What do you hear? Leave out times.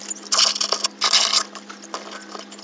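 Close-up handling of a small prank exploding pen.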